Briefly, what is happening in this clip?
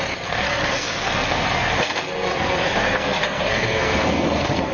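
Peterbilt 320 garbage truck with a Heil Formula 7000 automated side loader: engine running and the hydraulic grabber arm working as it reaches out and clamps a trash cart.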